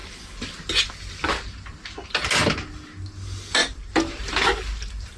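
Metal utensils scraping and clinking against a frying pan as spaghetti is stirred and tossed, in irregular knocks, the loudest about two and a half seconds in, over a low steady hum.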